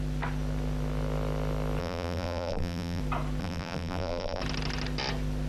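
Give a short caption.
A few faint clicks of a telephone dial.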